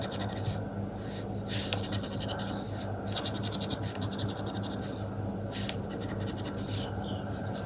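A coin scraping the silver coating off a paper scratch card in short, faint strokes with pauses between them.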